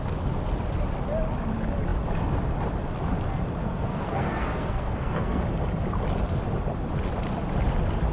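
Steady wind buffeting the microphone, a low rumble with the wash of sea surf beneath it.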